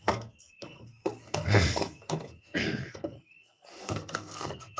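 Handling noises: a run of irregular rustles, scrapes and knocks, the loudest cluster about halfway through, over a faint steady high tone.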